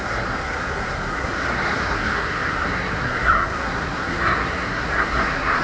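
Shallow beach water sloshing in a light breeze, with faint short high cries in the background, a few of them louder near the end.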